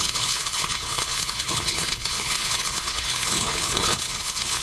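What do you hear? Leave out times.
Stick-welding arc from a 1/8-inch E6010 electrode at 88 amps, making a steady, dense crackle while laying the root pass on a steel pipe-to-deck joint.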